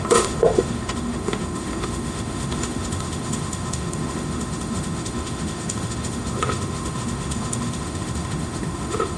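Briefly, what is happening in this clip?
Virginia opossum eating an ice cream drumstick, with crunching bites and sharp clicks and knocks of the cone against the pet bowl. They come in bursts.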